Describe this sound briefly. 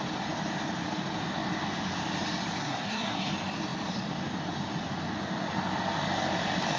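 Airbus H125 helicopter's Arriel 2D turboshaft running on the ground with its rotor system turning, a steady turbine and rotor noise.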